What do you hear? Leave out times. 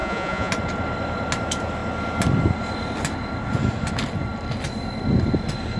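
EMD SD40-2 diesel locomotive, its 16-cylinder two-stroke engine idling with a steady low drone and a steady high whine.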